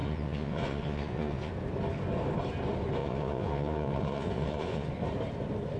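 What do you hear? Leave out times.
Electric street tram running along its rails: a steady rumble of wheels on track with scattered clicks and knocks, slowly getting louder.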